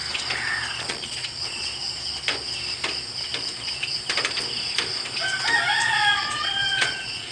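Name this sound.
rooster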